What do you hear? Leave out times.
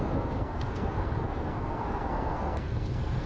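Steady wind rush and tyre rumble from riding an Onyx RCR electric motorbike along a paved path, with a faint whine that wanders up and down in pitch.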